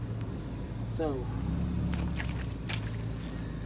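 A steady low hum with a few light clicks and footsteps as someone moves around.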